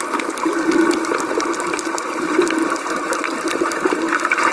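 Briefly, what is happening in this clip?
Muffled underwater ambience on a coral reef, heard with the camera submerged: a steady watery hiss with many small irregular clicks and crackles.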